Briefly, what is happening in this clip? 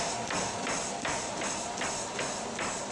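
A person running on a motorized treadmill.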